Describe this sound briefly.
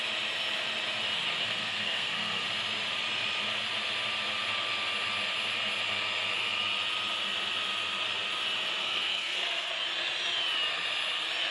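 Electric chainsaw with a 22-inch bar cutting steadily through a thick log: a continuous high motor whine with the chain rasping through the wood. The pitch dips a little now and then as the chain bites harder.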